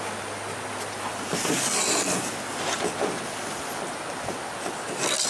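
Marker drawn along a wooden straightedge on a plastic wheelbarrow tub: faint rubbing and scraping, with a quick run of sharper scratches near the end.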